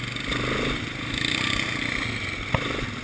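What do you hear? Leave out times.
Quad bike engine running under the rider.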